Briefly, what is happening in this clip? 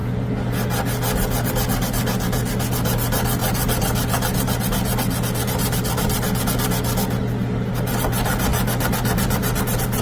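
Hand-sanding a small carved wooden fishing lure body with a sanding sponge.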